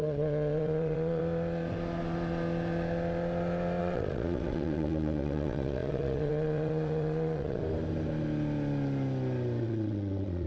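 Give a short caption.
Straight-piped sport bike exhaust under way, loud throughout. The engine note climbs with throttle and holds.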